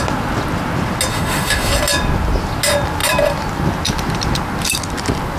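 Stainless steel billy can and its wire bail clinking against the wood gas stove's metal pot support as the can is handled and set tilted over the fire: several sharp metallic clinks, some ringing briefly, the loudest near the end.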